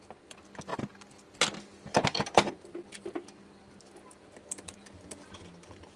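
Hands and tools handling an old circular saw and its small metal parts: scattered clicks and light metal clinks, with a cluster of sharper knocks about two seconds in.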